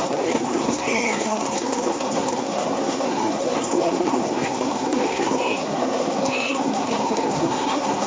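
Razor electric go-kart's motor and chain drive running steadily as it rolls over bumpy grass, a dense whirring hum with a slightly wavering pitch.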